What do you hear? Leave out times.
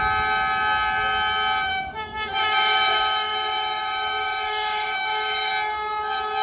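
Vande Bharat Express electric trainset sounding its horn in long, steady blasts as it approaches at speed.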